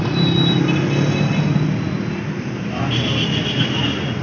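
Street traffic: a steady rumble of passing cars and motorbikes, with a brief high-pitched tone about three seconds in.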